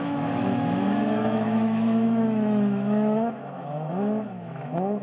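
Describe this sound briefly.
Several rallycross cars' engines revving hard as they pass and corner, their pitch repeatedly rising and falling.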